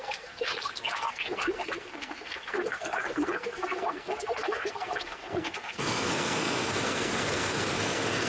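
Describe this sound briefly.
Water splashing and bubbling irregularly as a plastic bottle is dipped and filled in a shallow stream and water is splashed over skin.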